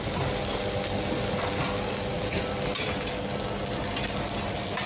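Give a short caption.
Food sizzling on a teppanyaki iron griddle, with metal spatulas clicking and scraping against the plate.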